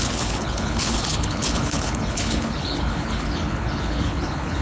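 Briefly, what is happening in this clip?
Footsteps crunching on gravel, with a few sharper crunches or clicks.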